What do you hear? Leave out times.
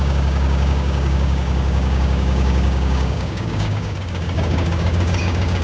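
Cable log skidder's diesel engine running steadily under way.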